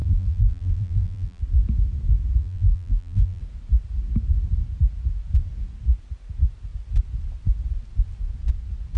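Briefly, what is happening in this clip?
A person's heartbeat during a held breath.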